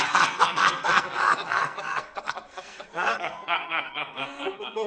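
Three men laughing together, loudest over the first couple of seconds, then quieter chuckles that pick up again later.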